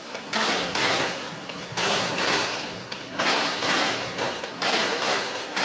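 Passing freight train carrying highway trailers on flatcars, its wheels clattering over the track in a repeating rhythm: a loud clack about every second and a half, each fading away before the next.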